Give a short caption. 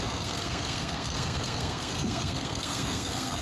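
Road traffic and wind rumble heard from a moving bicycle on a city street at night.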